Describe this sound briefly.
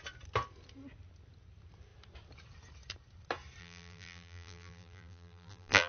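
Kitchen utensils and dishes clinking and scraping in irregular bursts.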